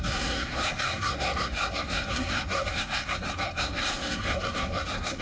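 A utensil scraping and stirring in a Teflon-coated nonstick skillet in quick, even strokes, about five a second, as flour browns in bacon drippings for a roux. The scraping on the pan's coating is hard enough to draw a warning not to scratch it.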